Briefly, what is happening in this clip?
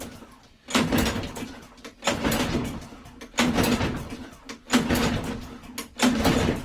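Petrol lawnmower engine being pull-started on its recoil starter.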